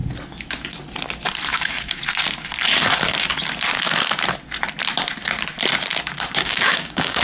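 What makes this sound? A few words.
card pack wrapper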